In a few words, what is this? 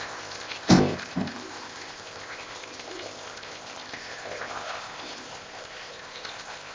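simmering curry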